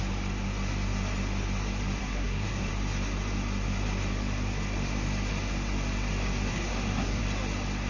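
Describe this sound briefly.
Houseboat engine running steadily, a constant low hum under a noisy wash.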